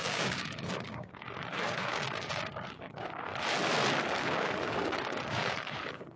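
Strong wind buffeting the phone's microphone on a moving ATV, gusting up and down as a loud rushing noise. It drops away about six seconds in.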